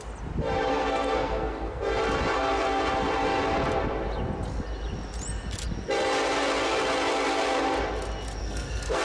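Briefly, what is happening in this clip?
Norfolk Southern SD70ACe diesel locomotive's air horn sounding a series of six blasts as it approaches and passes.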